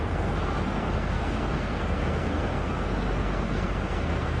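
Taiwan Railway ordinary train of 40TPK32200 passenger coaches moving along the station platform, a steady rumble of wheels on the rails with a low hum underneath.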